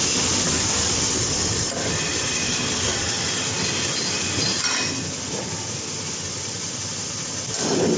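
CIL-SP-300 manual maxi-roll toilet tissue cutting machine running, its motor and cutting blade making a steady mechanical whir with a high hiss while a tissue roll is fed toward the blade.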